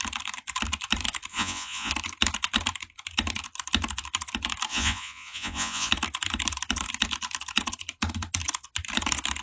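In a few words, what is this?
mechanical keyboard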